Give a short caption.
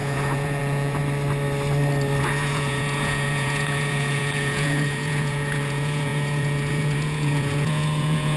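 A small outboard motor pushes an inflatable boat along at speed with a steady engine note, over a hiss of wind and water.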